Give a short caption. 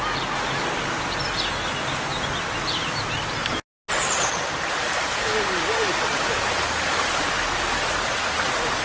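Steady rushing of a river flowing over stones.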